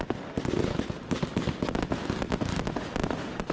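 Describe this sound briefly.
Professional aerial fireworks display.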